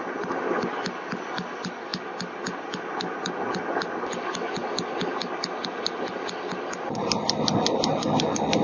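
Hand hammer forging a red-hot steel blank (bearing steel) on a small steel block anvil: a steady run of blows at about three to four a second over a steady background rush, louder for the last few seconds.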